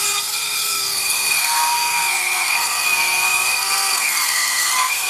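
Makita 40V XGT cordless circular saw with a 235 mm blade cutting through a timber plank: a steady high whine whose pitch sags slightly twice as the blade takes the load.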